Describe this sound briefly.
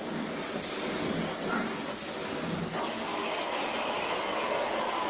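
Carpet-cleaning extraction wand spraying and sucking water through carpet: a steady, loud hiss and rush of suction with a high whistle over it, swelling and dipping slightly as the wand is worked back and forth.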